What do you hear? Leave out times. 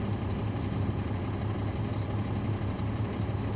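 Caterpillar C13 ACERT diesel engine of a 2009 NABI 40-SFW transit bus running steadily, heard from on board the bus, with an even drone that neither rises nor falls in pitch.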